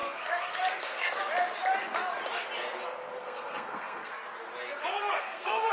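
Footballers shouting short calls to each other on the pitch, on and off throughout, with a few sharp knocks among them.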